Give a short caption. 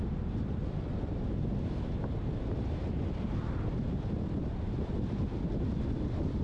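Steady low rumble of road and wind noise from a moving car, with wind buffeting the microphone.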